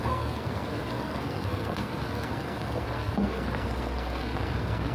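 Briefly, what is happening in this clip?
Pork sinigang broth boiling in a stainless steel pot: a steady bubbling hiss over a low hum.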